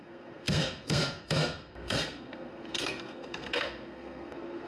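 Claw hammer striking a screwdriver held against the side of a steel electrical sub-panel enclosure, driving out a knockout. Four hard metallic blows come within about a second and a half, followed by a few lighter taps.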